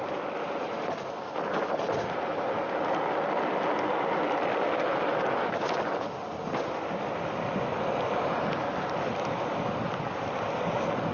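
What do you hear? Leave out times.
Onewheel Pint electric board rolling over pavement: a steady rumble of its single tyre on the road, with wind buffeting the microphone.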